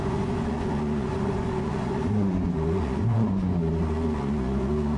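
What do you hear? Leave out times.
Ferrari 296 GTS's 3.0-litre twin-turbo V6 idling steadily.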